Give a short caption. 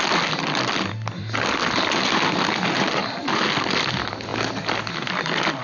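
Plastic wrapping crinkling in irregular bursts as it is handled and pulled off a new car alternator.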